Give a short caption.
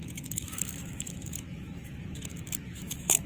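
Screwdriver scraping and prying at the plastic case of a Rain Bird 751 golf rotor to get the rotor assembly out, heard as scattered small clicks and scrapes. A steady low rumble runs underneath.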